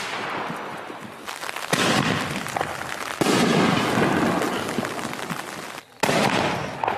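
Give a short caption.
5-inch canister aerial shells going off one after another.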